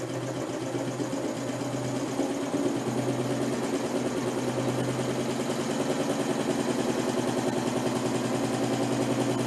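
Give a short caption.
A 775 12 V DC motor driving an old Singer sewing machine through its handwheel, motor and mechanism running with a steady hum and fast even rattle.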